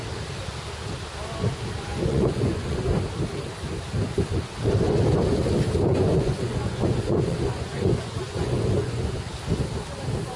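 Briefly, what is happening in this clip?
Wind buffeting the camera's microphone: a low rumble that comes in uneven gusts.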